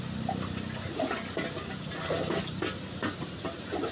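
Scattered sharp knocks and wet gurgling blips from a metal bucket being worked at the bottom of a dug well, with a steady low hum underneath. The sharpest knocks come about one and a half seconds in and twice near three seconds.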